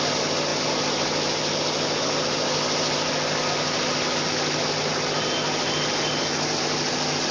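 An engine running steadily with a constant low hum, under a loud, dense, unbroken din.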